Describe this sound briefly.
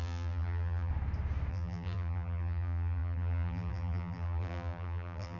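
Steady low rumble of a vehicle moving over asphalt, with road noise and short scattered bumps and rattles.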